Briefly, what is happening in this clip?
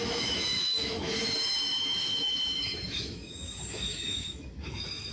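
Freight train double-headed by two Indonesian diesel-electric locomotives, CC 206 and CC 203, passing close by at speed.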